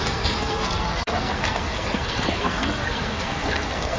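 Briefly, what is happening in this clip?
Riverside ambience: an even wash of flowing river water and light wind, with many short, high bird chirps over it.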